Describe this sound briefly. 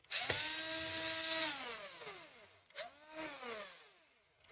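Cordless electric screwdriver driving the laptop's case screws in four short runs, its motor whine rising in pitch at each start and falling away as it stops.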